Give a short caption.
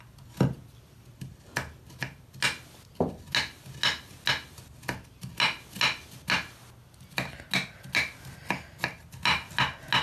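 Kitchen knife chopping a crumbly Lush bubble bar on a wooden cutting board.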